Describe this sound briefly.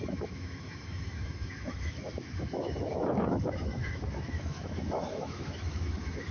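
Amtrak California Zephyr's baggage car and bilevel Superliner coaches rolling past as the train pulls out: a steady low rumble of wheels on rail.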